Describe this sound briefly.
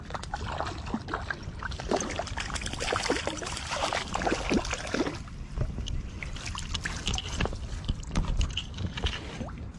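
Hooked brown trout splashing in stream water.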